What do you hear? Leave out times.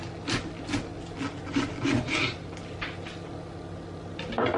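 A head of cauliflower being broken apart by hand and cut with a knife on a bamboo cutting board: irregular sharp snaps of stalks and leaves and knife taps on the board. A faint steady low hum runs underneath.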